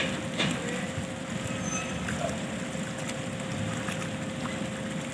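Steady low rumble of the moored passenger ship Umsini's engines, with a constant droning hum over it and two faint knocks within the first second.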